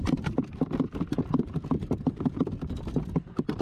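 A small mahi-mahi (dolphinfish) flopping and slapping against the plastic deck and cooler of a jet ski: a rapid, irregular run of wet slaps and thumps, about six a second, as the dropped fish bounces about.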